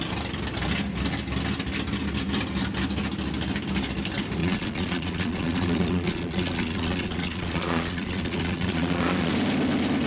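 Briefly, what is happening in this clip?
Cammed 6.2-litre LS V8 (L92 heads and bottom end, custom-spec cam) in a C5 Corvette, revved up and down during a drag-strip burnout.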